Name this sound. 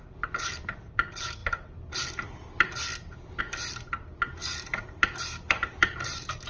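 screwdriver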